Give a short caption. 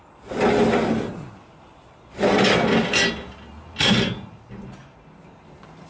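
Metal ladder being pulled down off a van's roof rack: a click, two long scraping slides of metal on the rack.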